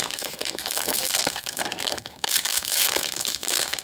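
Foil wrapper of a trading-card pack crinkling and tearing as it is pulled open by hand, with a brief lull about two seconds in before louder crinkling.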